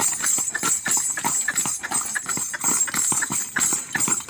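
A horse's hooves stamping and stepping on a dirt lane in quick, irregular beats as it is trained in the chautala dance step, lifting its forelegs in place.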